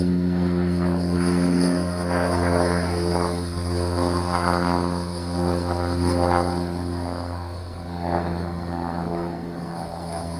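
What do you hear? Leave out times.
A distant engine droning.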